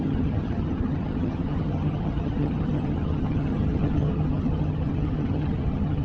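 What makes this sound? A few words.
truck engine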